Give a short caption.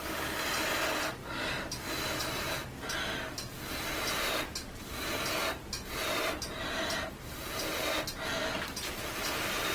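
Repeated short puffs of breath blown by mouth across wet acrylic paint on a canvas, pushing the paint out into lacing in a Dutch pour.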